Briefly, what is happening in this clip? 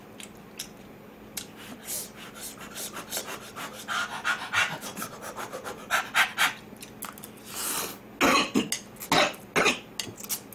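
Man eating ramyeon noodles, with small chewing and slurping mouth sounds.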